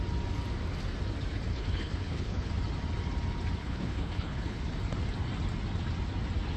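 Shallow creek water trickling over stones, heard as a steady hiss over a low, even rumble.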